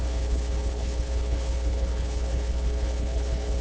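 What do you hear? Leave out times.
Steady electrical mains hum, a low buzz with a fast, even pulsing in level, with no other sound coming through.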